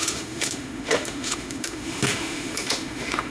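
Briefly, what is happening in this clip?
Hand tools clicking and tapping against the metal and plastic parts of a Stihl MS462 chainsaw as it is taken apart by hand: irregular sharp clicks and small metallic clatters.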